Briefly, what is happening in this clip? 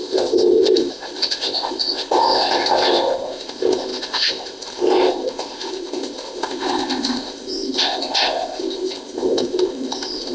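Domestic racing pigeons cooing over and over in a loft, with a few sharp knocks in between.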